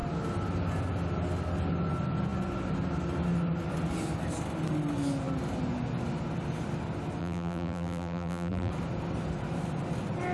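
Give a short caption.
DB class 646 (Stadler GTW) diesel railcar heard from inside the passenger cabin while under way: a steady diesel engine drone with wheels running on the rails.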